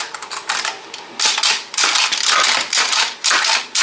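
Plastic walking mechanism of a 1982 Kenner Star Wars Scout Walker (AT-ST) toy, worked by pressing its button so the legs swing. It gives a clattering run of rapid clicks in repeated bursts: faint at first, louder from about one and a half seconds in.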